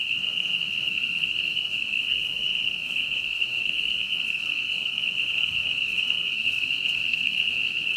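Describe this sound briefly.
A steady, high-pitched chorus of calling frogs, merging into one even, unbroken trill.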